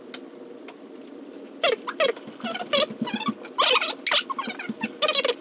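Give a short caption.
A metal spoon scraping the skin off a fresh ginger root in short, quick strokes.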